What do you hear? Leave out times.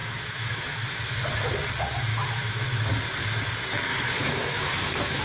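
Goat meat and garlic frying in desi ghee over high heat, a steady sizzle.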